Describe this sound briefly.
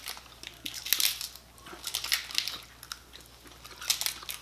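Cooked crab shells cracking and crunching as they are broken apart by hand, in irregular sharp cracks.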